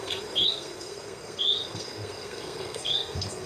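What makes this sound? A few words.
animal chirp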